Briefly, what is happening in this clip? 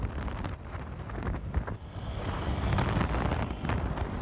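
Wind buffeting the microphone of a camera riding on a moving motorcycle: an uneven low rumble that rises and falls, with no clear engine note.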